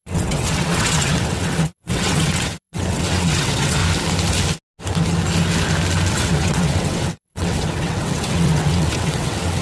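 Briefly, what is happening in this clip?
Masala-coated chicken pieces sizzling and bubbling in hot oil in a frying pan as more pieces are laid in. It is a steady hiss, broken by several brief dead-silent gaps, over a low steady hum.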